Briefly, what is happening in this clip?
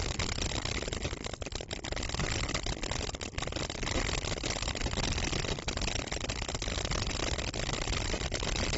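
Wind buffeting the camera microphone and a mountain bike's tyres rumbling and rattling over a gravel track on a fast downhill run.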